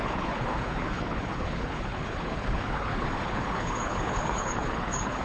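Steady city street traffic noise, an even rumble and hiss, with a faint thin high tone in the second half.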